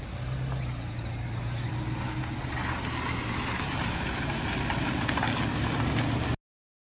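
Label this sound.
van engine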